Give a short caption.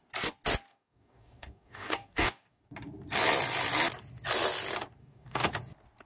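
Cordless impact driver running bolts in on the radiator support: several short trigger bursts.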